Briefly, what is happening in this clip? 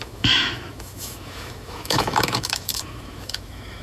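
Long artificial fingernails clicking and tapping against a plastic eyeliner pencil and a small black compact as they are handled.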